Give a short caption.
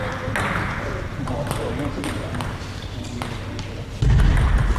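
Table tennis balls clicking off bats and tables in rallies, with irregular sharp taps throughout. A few dull thumps stand out.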